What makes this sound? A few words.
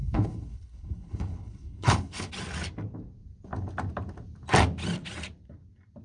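cordless driver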